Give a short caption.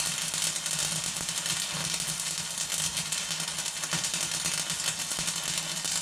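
MMA (stick) arc welding at about 110 amps, the arc crackling and sizzling steadily as weld is laid on a worn steel shaft to build it up for machining back to fit its bush. A steady low hum runs underneath.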